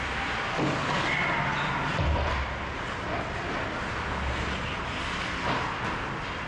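Ice hockey play: a steady scraping hiss of skates on ice, with two sharp knocks, about half a second in and about two seconds in, the second louder with a low rumble after it.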